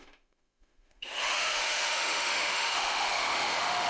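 Flex 24V brushless cordless jigsaw starting up about a second in and cutting steadily through yellow pine with full orbital action (setting three) and a multi-purpose blade. The motor and blade give a loud, steady buzz whose pitch sags a little partway through.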